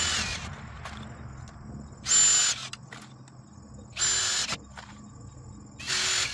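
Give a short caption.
Cordless drill driving screws.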